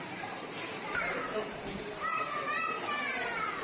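Crowd of visitors talking with children's voices throughout, and a child's high, rising and falling calls in the second half.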